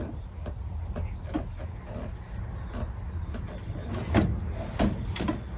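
Scattered soft clicks and knocks of handling, with a few louder knocks in the second half, over a low steady rumble.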